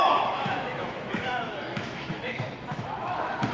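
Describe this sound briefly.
Basketball dribbled and bouncing on a hardwood gym floor during play, mixed with the shouts and chatter of players and spectators, all echoing in a large gym.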